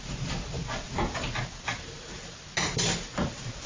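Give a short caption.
Small metal clicks and scrapes as a hand screwdriver works the screw in a towel bar's mounting bracket.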